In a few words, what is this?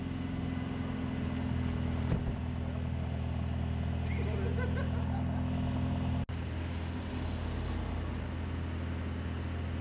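car engine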